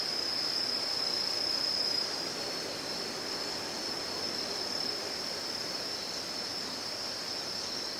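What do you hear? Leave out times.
Insects trilling in a steady high chorus.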